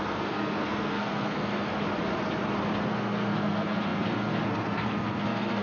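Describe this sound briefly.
John Deere 9770 STS combine harvesting corn, passing close by: a steady mechanical drone with a busy rattle while it is nearest. Its engine pitch drops past the three-quarter mark as it goes by, and it is a little quieter as it pulls away.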